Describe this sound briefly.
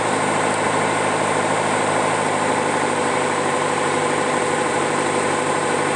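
Piston engine and propeller of a single-engine light aircraft heard from inside the cabin, a loud steady drone.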